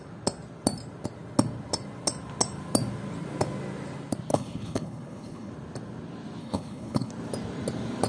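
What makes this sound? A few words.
hammer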